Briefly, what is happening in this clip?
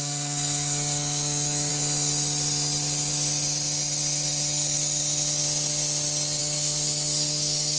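Bosch dynastarter (starter-generator) of a Deutz T216 small gas turbine running unloaded, freshly fitted with new carbon brushes, armature and ball bearings.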